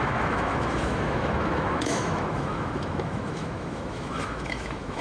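Pliers working at the drive-shaft end in the wheel hub: one sharp metallic click about two seconds in and a few lighter clicks near the end, over a steady hiss that slowly fades.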